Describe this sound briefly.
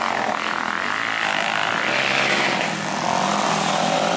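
Enduro dirt bike engines running and revving as the bikes ride through a shallow stream, the pitch rising and falling with the throttle, with water splashing.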